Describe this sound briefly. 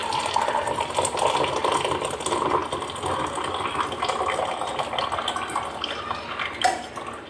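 Hot milky tea poured through a tea strainer into a ceramic mug: a quiet, steady trickling stream.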